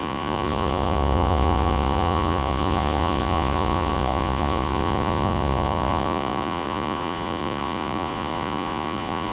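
Manual milling machine's end mill cutting an aluminium standoff under power feed: a steady high machine whine, with a strong low hum that comes in about half a second in and stops about two-thirds of the way through.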